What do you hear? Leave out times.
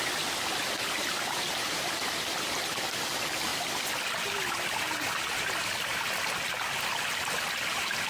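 Shallow stream running over rocks: a steady rush of water.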